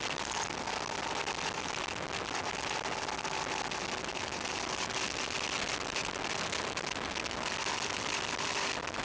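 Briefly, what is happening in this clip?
Motorcycle cruising at steady speed, its engine a faint, even hum under loud, constant wind rush over the camera microphone. The recording is harsh and overdriven because the camera's sound level was set too high.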